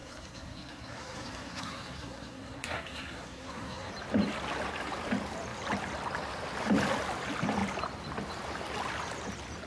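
Aluminum rowboat being rowed: oars knocking in the oarlocks and against the hull with a few splashes, the two loudest knocks about four and seven seconds in, over a faint steady wash of water.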